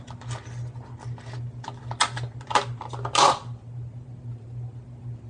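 A run of sharp clicks and light knocks from small objects being handled at a bathroom sink, the loudest about three seconds in, over a low steady hum; after that only the hum remains.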